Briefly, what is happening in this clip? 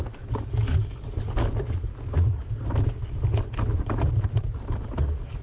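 Wind rumbling on the microphone while cycling, with frequent short knocks and rattles over it.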